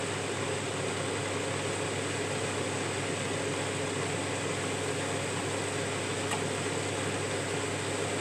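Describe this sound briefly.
Microwave oven running with a steady low hum and fan noise.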